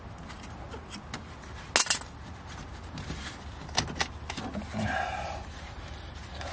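Pliers and a metal hose clamp clicking and clinking as the clamp is worked off the hose on an EVAP canister close valve. There is one sharp snap about two seconds in, two more clicks about four seconds in, and handling rustle in between.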